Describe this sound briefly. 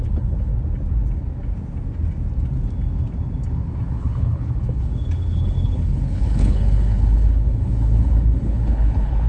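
Low, steady rumble of a car driving through city streets: engine and road noise, swelling now and then as traffic passes.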